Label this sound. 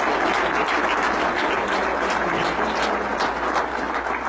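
applause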